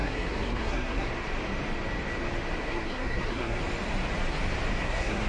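Steady roar of heavy multi-lane road traffic, with a faint high whine running through it.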